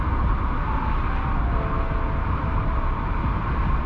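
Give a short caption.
Volkswagen Golf Mk2 driving along at a steady pace: continuous engine and road noise, a low rumble under an even hiss.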